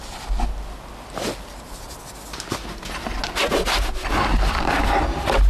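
Thin metal pizza peel scraping and rubbing across a floured wooden board as it is pushed under a raw pizza, with sharp knocks and clicks. A few soft taps come first; the scraping starts about halfway through and is the loudest part.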